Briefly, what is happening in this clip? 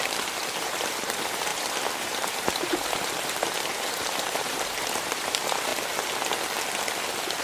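Steady rain falling: an even, continuous hiss with scattered individual drop ticks, unchanging throughout.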